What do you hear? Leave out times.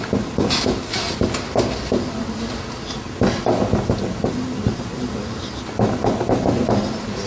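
Marker pen writing on a whiteboard: clusters of short taps and strokes.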